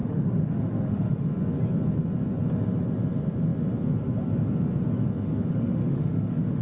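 Boeing 737-700's CFM56-7B turbofan engines running at high power in the climb just after liftoff, heard inside the cabin from a window seat over the wing: a loud, steady low rumble with a few faint steady tones above it.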